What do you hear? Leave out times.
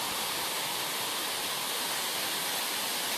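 Shallow mountain stream running over stones.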